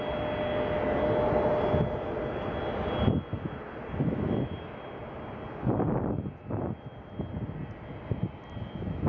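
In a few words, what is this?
jet engine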